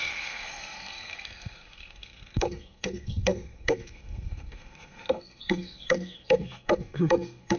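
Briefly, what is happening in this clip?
Handheld electric circular saw running as it cuts into a wooden ox-cart axle.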